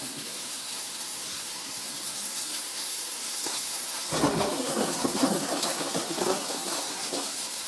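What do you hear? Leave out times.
Heavy rain pouring steadily on pavement.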